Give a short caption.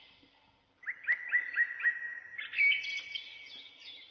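Birdsong.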